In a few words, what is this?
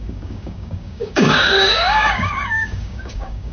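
vocal cry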